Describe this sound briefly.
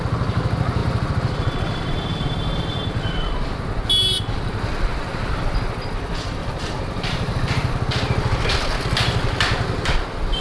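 Motorcycle engine running at low speed in dense street traffic, with short horn toots from other vehicles sounding again and again.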